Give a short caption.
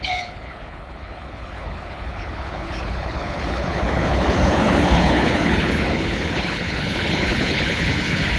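EP20 electric locomotive and its passenger coaches passing.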